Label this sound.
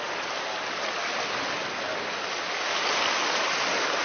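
ocean waves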